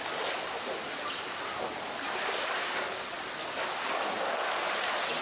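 Pool water splashing and sloshing as a polar bear swims with a floating plastic barrel, with a louder swell of splashing about four and a half seconds in.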